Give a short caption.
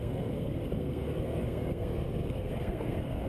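Go-kart engine running at racing speed, heard from the kart itself, its revs rising and falling through the corners over a steady rumble.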